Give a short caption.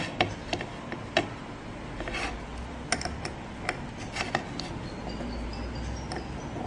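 Irregular small metal clicks and taps from a hex key and an open-end spanner working the screw of an airgun regulator's piston assembly, tightening its stack of bell washers.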